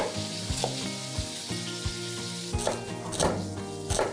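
Chef's knife slicing shallots and celery on a plastic cutting board: a series of sharp knocks of the blade on the board, roughly one every half second, the louder ones in the second half.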